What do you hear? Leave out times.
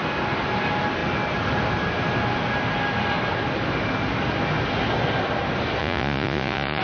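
Boeing 777's twin jet engines at takeoff thrust during the takeoff roll: a loud, steady rumble with a faint whine that slowly falls in pitch as the airliner passes.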